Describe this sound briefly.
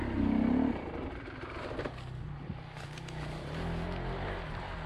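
Enduro dirt bike engine revving up and down in short blips.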